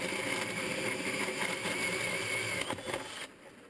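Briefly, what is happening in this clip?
Cordless drill running under load as it drills through the floor of a VW camper van.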